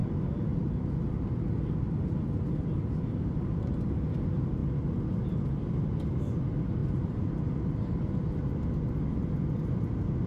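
Boeing 737 MAX 8 cabin noise heard at a window seat over the wing in flight: a steady low rumble of the CFM LEAP-1B engines and rushing air, with a faint steady hum.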